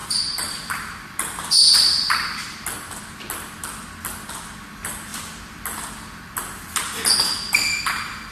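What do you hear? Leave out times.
Table tennis ball clicking off the paddles and table in several rallies, each hit a short bright ping.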